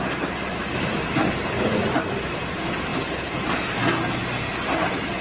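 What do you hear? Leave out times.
Hydraulic excavator's diesel engine running steadily.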